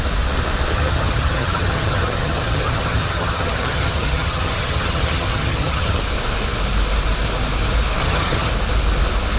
essen, city park, pigeons and fountain
Under a tree nearby the artificial lake, a group of pidgeons and the permanent white noise of a water fountain on the lake. In the end pigeons flying away in small groups.
Projekt - Klangpromenade Essen - topographic field recordings and social ambiences